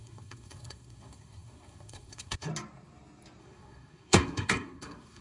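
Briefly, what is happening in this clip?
Small wood fire catching in a Winnerwell tent stove.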